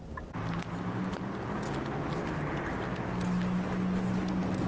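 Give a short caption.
Steady low engine hum over a rush of traffic noise, slowly growing louder.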